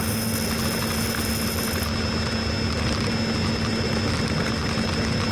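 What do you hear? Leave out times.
Onboard sound of a Freewing F-22 model jet rolling on the runway: a steady whine from its electric ducted fan at low throttle, over a low rumble and small rattles from the landing gear on rough asphalt.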